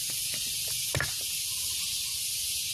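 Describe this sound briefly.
Hammer blows striking rock as stone is broken by hand.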